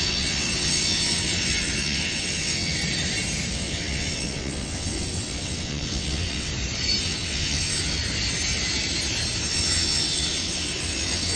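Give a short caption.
Freight cars of a passing train rolling through a curve: a steady rumble of steel wheels on rail, with high-pitched wheel squeal coming and going over it.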